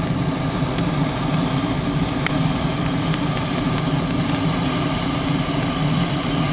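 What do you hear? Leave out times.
Handheld gas torch burning with a steady, loud hiss while its flame is held into lump charcoal to light it.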